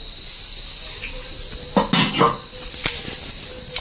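Kitchen utensil clatter as salt is added to soaked black-eyed peas in a pressure-cooker pot: a couple of knocks about two seconds in, then a single sharp click about a second later. A thin steady high-pitched tone runs underneath.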